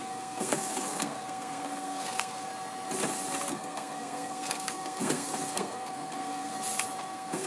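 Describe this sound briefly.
Kodak 9125c high-volume document scanner feeding and scanning a stack of paper in colour duplex at 300 dpi.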